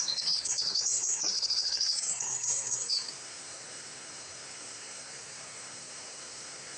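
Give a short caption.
Eurasian wren singing loudly.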